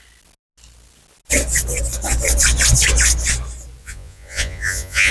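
Quick scratchy rubbing strokes close to the microphone, several a second, in two bursts: one starting about a second in and another near the end.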